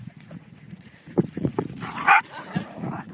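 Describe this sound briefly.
A whippet barks during play: a few dull thumps.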